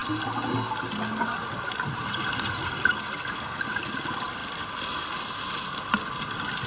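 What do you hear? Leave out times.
Underwater sound picked up through a camera housing.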